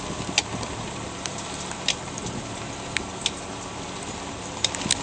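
Steady hiss of light rain, with a handful of sharp, single taps of drops landing close by.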